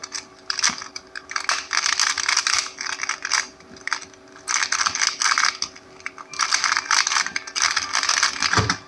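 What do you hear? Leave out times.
A Qiyi Square-1 puzzle being speedsolved by hand: quick runs of plastic clicking and clacking as its layers are turned and sliced, broken by a few short pauses.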